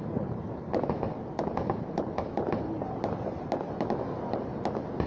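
Fireworks display: aerial shells bursting overhead in a quick, irregular string of sharp bangs, several a second, thickest after about half a second in.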